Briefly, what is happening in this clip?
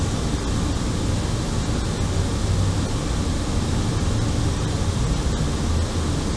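A steady low background rumble that never changes, with no other sounds.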